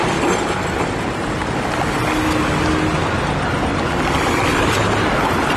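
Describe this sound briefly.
Busy city-street traffic: cars driving past close by and a tram moving through the intersection, a steady, loud rumble of road noise.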